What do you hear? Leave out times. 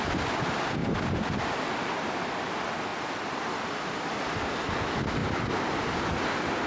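Sea surf breaking and washing onto the shore in a steady rush, with wind gusting on the microphone.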